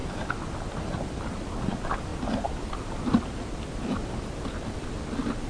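Red deer feeding on a pile of hay: irregular crunching and rustling as they pull at the hay and chew it, several small crunches a second.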